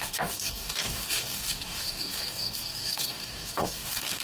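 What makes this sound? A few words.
digging tool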